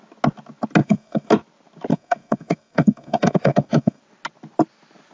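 Typing on a computer keyboard: a quick, uneven run of key clicks that stops about a second before the end.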